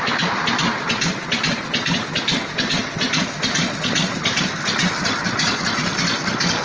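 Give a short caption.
Harley-Davidson V-twin engine of a custom chopper idling with open exhaust pipes, a steady stream of exhaust pulses.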